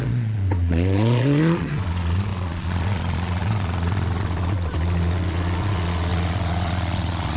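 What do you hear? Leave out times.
Off-road buggy engine revving hard and dropping back again and again, its pitch rising and falling many times, as the buggy works through deep mud.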